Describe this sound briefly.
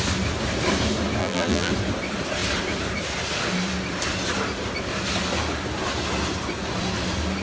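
Freight train of open-top coal hopper cars rolling past: a steady, loud rumble of wheels on rail with repeated clicking as the wheels cross rail joints.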